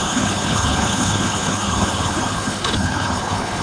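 Bubble Magus QQ1 protein skimmer running: its Rock SP600 pump gives a steady low hum under an even hiss of water and air bubbles as it starts producing foam.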